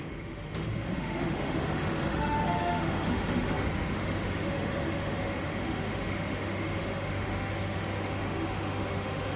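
MTR Kwun Tong Line C-train slowing to a halt at a platform behind screen doors, then standing with its doors open, giving off a steady train hum. The sound gets louder about half a second in and holds level after that.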